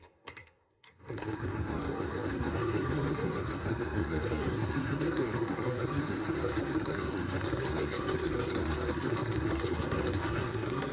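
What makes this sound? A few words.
lathe drilling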